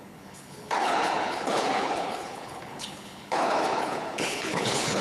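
Tennis ball being hit back and forth with racquets: five sharp pops, the loudest about half a second in and again a little past halfway. Each one echoes under the roof of the covered court.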